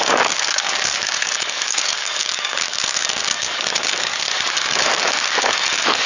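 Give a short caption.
Thin black steel stovepipe being handled and pressed together along its snap-lock seam: a dense run of metallic clicks and crinkles. After a brief break, a few separate sharp metal clicks follow.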